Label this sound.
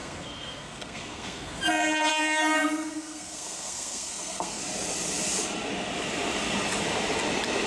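train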